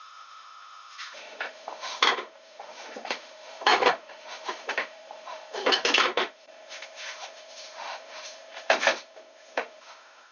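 Steel-shanked lathe turning tools with wooden handles being handled in a pine tray, clinking against each other and knocking on the wood in an uneven string of sharp knocks that stops about ten seconds in.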